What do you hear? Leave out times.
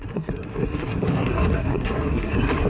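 Mountain bike descending a dirt downhill trail: a loud, continuous rumble of the tyres over dirt, roots and stones, with many sharp clicks and rattles as the bike jolts over bumps.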